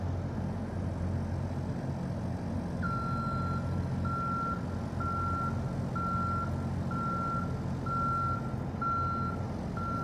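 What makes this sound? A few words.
backup alarm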